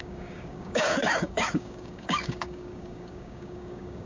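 A person coughing several times, in short loud bursts between about one and two and a half seconds in.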